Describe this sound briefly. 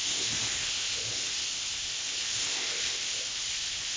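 Neiko 31207A HVLP mini gravity-feed spray gun hissing steadily as it sprays automotive base coat, with a faint low hum underneath.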